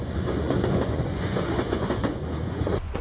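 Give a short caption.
Battery-powered plastic toy trains running on plastic track, the wheels clicking rapidly over the rail joints.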